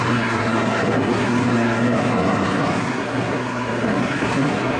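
A low, steady engine hum that fades out about four seconds in, over a faint hiss of surf.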